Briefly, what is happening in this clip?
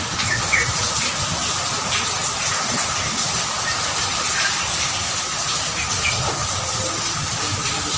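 Steady heavy rain with rolls of low thunder.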